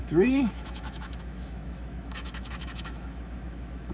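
A plastic scratcher tool scraping the coating off a lottery scratch-off ticket in short rasping strokes, busiest a little past the middle.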